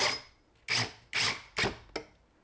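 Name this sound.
cordless drill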